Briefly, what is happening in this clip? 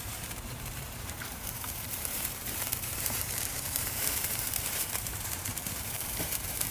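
Handheld sparkler burning with a faint fizz and fine, rapid crackling.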